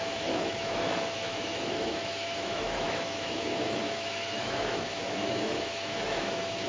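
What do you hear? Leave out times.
Vacuum cleaner running continuously on carpet: a steady, high motor whine over the rush of suction, with an uneven rustling as the nozzle moves over the carpet pile.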